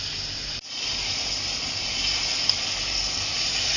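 Steady hiss of oil sizzling in a frying pan. It cuts out for an instant about a second in.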